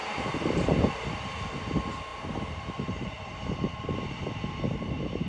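The last wagons of a freight train of open box wagons rolling past, the wheel noise fading away, with irregular gusts of wind buffeting the microphone.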